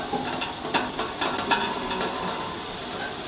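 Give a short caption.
Irregular metal knocks and clanks from the bubble washing machine's stainless-steel conveyor-belt frame as the belt is lowered back down.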